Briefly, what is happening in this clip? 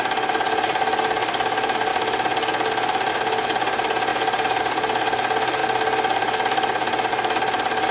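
Film projector running: a steady motor whine under a rapid, even mechanical clatter from the film-advance mechanism.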